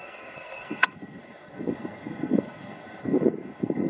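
Outdoor wind buffeting the microphone in gusts, loudest around the middle and near the end, with a single sharp click about a second in.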